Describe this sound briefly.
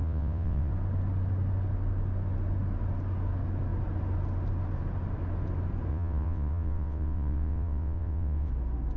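Car driving on the road: a steady low engine and road rumble.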